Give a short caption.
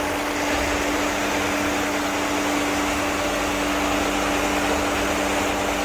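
An engine running steadily at an even speed, with a constant drone.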